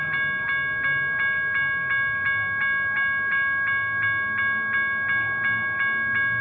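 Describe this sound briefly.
Railroad crossing bells (General Signals Type 1) ringing with rapid, even strikes, over the low rumble of doublestack container cars rolling past.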